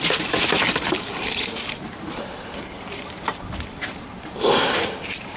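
Scissors cutting through a spent hyacinth flower stalk: a few sharp clicks of the blades, near the start, in the middle and just before the end, with soft rustling of the leaves.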